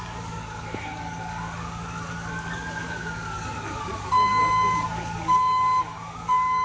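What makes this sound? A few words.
siren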